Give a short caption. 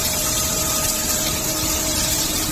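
Automatic stir-fry cooking machine running: a steady hiss of ingredients frying in its hot pot, with a faint, steady motor hum from the stirring drive.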